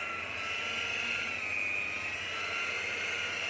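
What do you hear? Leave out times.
Electric rotary car polisher with a wool pad whining as it spins up.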